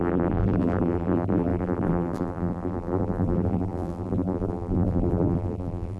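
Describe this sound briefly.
Dense, deep rumbling noise like rolling thunder.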